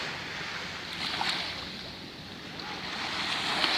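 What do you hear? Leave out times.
Sea waves washing on the shore with wind, a rushing hiss that swells and eases a few times.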